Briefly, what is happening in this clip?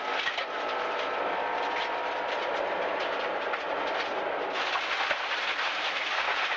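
Rally car heard from inside the cabin, running on a loose gravel road: tyre and road noise with a dense rattle of stones pinging off the underside.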